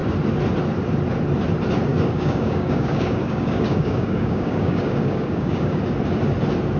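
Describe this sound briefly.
Steady low background hum and rumble with a faint constant tone, and faint light ticks and rustles as gloved hands handle small plastic parts.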